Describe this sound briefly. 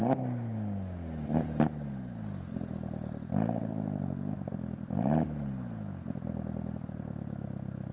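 Turbocharged 1.8-litre four-cylinder engine of a VW GTI, heard through a 3-inch turboback exhaust with a high-flow cat, revved in a dozen or so quick throttle blips. Each rev climbs sharply and falls back.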